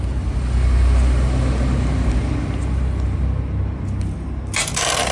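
A steady low background rumble with a few faint clicks, and a short loud noise lasting about half a second near the end.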